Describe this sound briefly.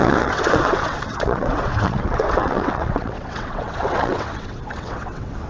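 Water splashing and sloshing in uneven surges as spaniels run through shallow lake water, with wind buffeting and rustling on a camera worn by one of the dogs.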